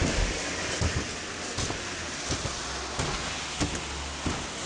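Glass revolving door turning: a steady rushing noise with short knocks about every three quarters of a second.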